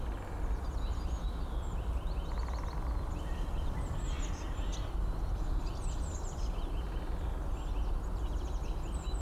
Panketal, Berlin, Deutschland - suburb nature ambience
between Berlin Buch and Panketal, suburb morning ambience, at river Panke. Drone of distant traffic, trains, call of a green woodpecker (Picus viridis), some tits (Kohlmeise), green finchs (Grünfink) and others
(Sony PCM D50, DPA4060)
Berlin, Germany, 14 February, ~08:00